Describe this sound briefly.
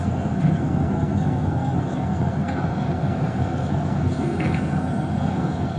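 Hyundai 225 LC crawler excavator's diesel engine running steadily under digging load.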